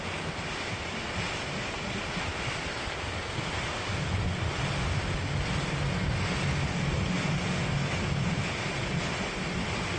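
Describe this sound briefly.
Wind buffeting the microphone over the steady rush of water from a motorboat under way through choppy water, its wake churning alongside.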